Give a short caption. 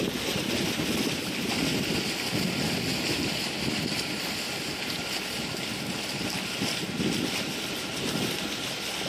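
Wind buffeting the microphone on a sailboat's open deck, in uneven gusts, over the steady wash of the sea.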